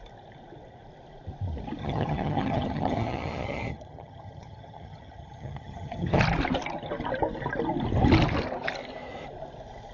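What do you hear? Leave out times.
Scuba regulator exhaust.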